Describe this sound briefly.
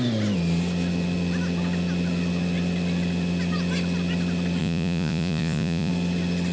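A telehandler's engine running under load as its boom lifts a heavy framed wall.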